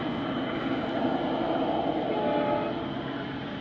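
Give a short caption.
Twin ALCO WDG3A diesel locomotives, with turbocharged V16 engines, running steadily under load as they haul a long container train around a ghat curve.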